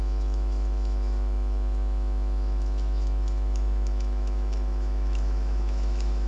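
Steady electrical mains hum with a buzzing ladder of overtones, picked up in the recording, with faint irregular ticks over it.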